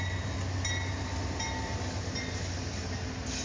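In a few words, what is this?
freight train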